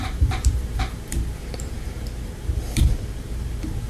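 Light clicks and ticks from hands working the thread bobbin and copper wire at a fly-tying vise, several in the first second and a half, then one louder knock about three seconds in.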